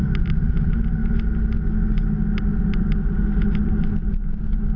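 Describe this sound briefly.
Motorcycle engine running steadily at road speed under a rush of wind and road noise.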